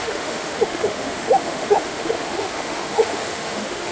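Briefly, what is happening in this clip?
Stream water running steadily, broken by clusters of sharp splashes and hollow plops as a wicker basket and hands are worked in waist-deep water.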